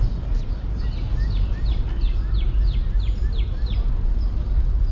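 A songbird singing a run of about nine quick high notes, each slurring downward, about three a second, over a steady low rumble.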